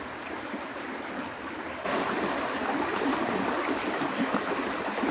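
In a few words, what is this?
river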